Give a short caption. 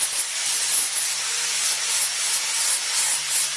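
Electric angle grinder with a thin cutting wheel slicing through 1-inch steel pipe held in locking pliers: a steady hiss of the cut over the motor's hum.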